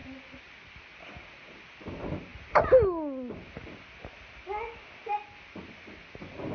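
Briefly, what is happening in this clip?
A rustle and soft thump.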